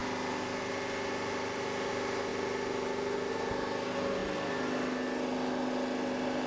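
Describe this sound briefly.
Bosch injection-pump test bench running a four-cylinder Mercedes M-size inline diesel injection pump: a steady mechanical hum and whine.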